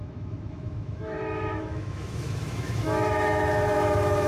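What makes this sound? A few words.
train horn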